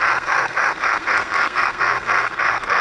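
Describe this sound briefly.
SMR Pennsylvania D6 4-4-0 model steam locomotive running steadily along its track, heard from its tender as a fast, even rhythm of beats over a faint low hum.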